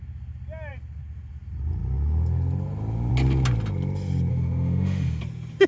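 Off-road vehicle engines revving under load for about three and a half seconds, rising and then easing off, as a Ford Bronco pulls a Ford Explorer Sport Trac stuck in sand out on a tow strap.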